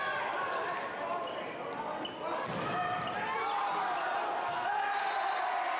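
Volleyball rally in an echoing gymnasium: the ball struck with sharp thuds, the clearest about three seconds in, under continuous shouting from players and spectators.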